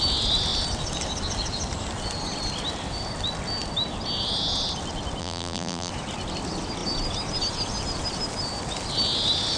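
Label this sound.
bird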